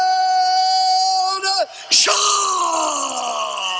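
A man's voice in a ring announcer's style, holding one long, drawn-out shouted syllable for about two seconds. About two seconds in comes a sudden loud burst, then a long cry that slides down in pitch.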